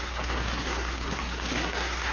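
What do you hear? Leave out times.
A clear plastic bag full of small shiny pink pieces being squeezed and kneaded by fursuit paws close to the microphones.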